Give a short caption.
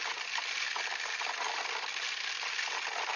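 Water running steadily down the clear plastic chutes of a toy water marble run and splashing into its basin, mixed with the steady whir of the toy's small electric pump. Glass marbles roll along in the water stream.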